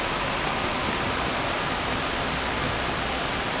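Steady, even background hiss of room tone, with no sound from the unplugged workstation.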